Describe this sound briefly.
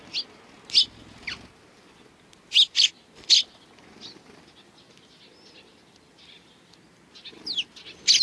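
Eurasian tree sparrows giving short, sharp chirps, singly and in quick clusters of two or three, while feeding from a hand.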